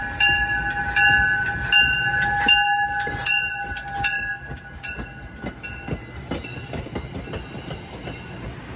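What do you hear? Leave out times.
MBTA commuter rail train moving through the station, with a low diesel rumble.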